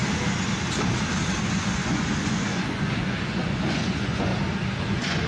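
Vintage passenger coaches rolling past on jointed track: a steady rumble of wheels on rails, with a few sharp clacks as the wheels cross rail joints, the loudest near the end.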